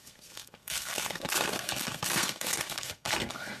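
Baseball card pack wrapper being torn open and crinkled by hand. It makes a dense run of crackly rustles that starts about a second in.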